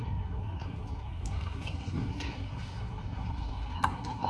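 Hot water dispenser pouring a stream of hot water into a mug, starting about three and a half seconds in, over a low steady hum.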